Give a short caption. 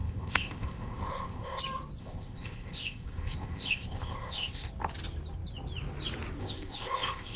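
Birds calling outdoors.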